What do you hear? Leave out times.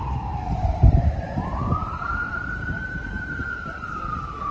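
A siren wailing.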